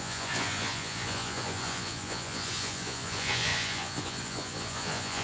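A steady hiss with a thin, steady high insect trill running through it; the hiss swells briefly about three seconds in.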